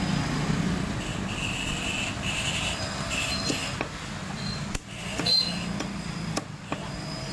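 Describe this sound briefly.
Knife chopping raw chicken pieces on a wooden chopping block.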